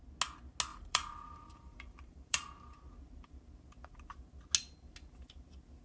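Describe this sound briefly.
Scattered sharp clicks and light metal taps from handling a new VW carburetor and its parts, two of them ringing briefly.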